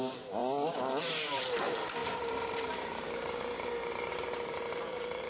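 Small two-stroke petrol engine of a large-scale FG RC truck, revved in quick blips about twice a second, then falling away and holding a steady high note at constant throttle. A sharp click sounds about one and a half seconds in.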